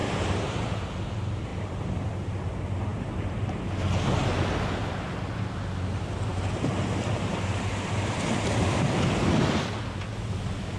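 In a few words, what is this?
waves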